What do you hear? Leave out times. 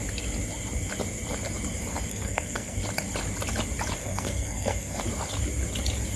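An adult dog and puppies eating from metal bowls.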